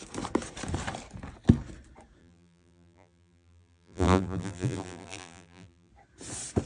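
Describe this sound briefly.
Cardboard puzzle box being handled and turned over on a table: three stretches of scraping and rustling.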